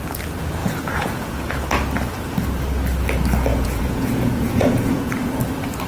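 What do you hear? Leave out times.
Miniature pinscher chewing a homemade dried duck-neck treat, gnawing with a string of sharp bone crunches.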